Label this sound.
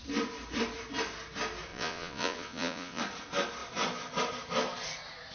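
rubbing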